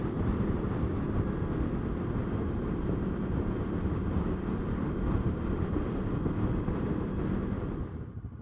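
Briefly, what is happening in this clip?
Wind rushing over a helmet camera over the steady drone of a 1998 Honda VFR800's V4 engine at cruising speed.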